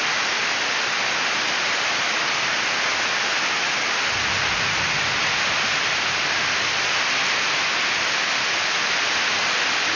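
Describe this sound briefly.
A steady, even hiss that holds at one level throughout.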